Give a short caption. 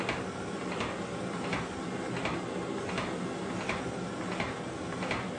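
Hand hammer striking a hot Damascus billet on an anvil to set a forge weld.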